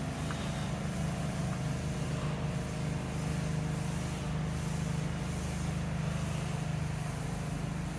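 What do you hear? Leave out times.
A motor vehicle engine running: a steady low hum that holds one pitch.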